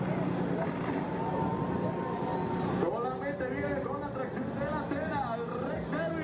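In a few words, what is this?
off-road vehicle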